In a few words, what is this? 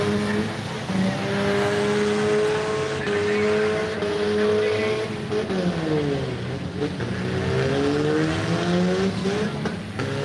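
car engine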